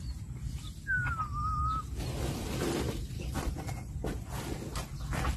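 A faint bird call about a second in: one whistled note that falls and then levels off. In the second half come a few scuffs and taps of footsteps on loose dirt.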